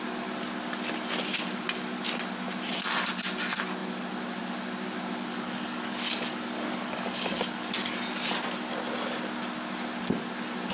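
Handling sounds of measuring and marking out on the steel door skin: scattered tape measure clicks and short scratchy scrapes, most of them about two and a half to three and a half seconds in, over a steady low hum.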